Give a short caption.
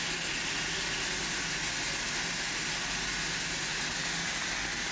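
Steady hiss with a faint low hum: room tone in a quiet concrete cell.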